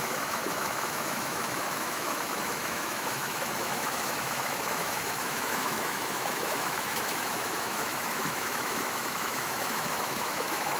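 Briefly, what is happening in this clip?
Creek water running steadily after rain.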